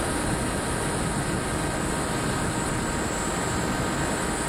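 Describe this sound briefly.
Onboard sound of a radio-controlled motor glider in flight.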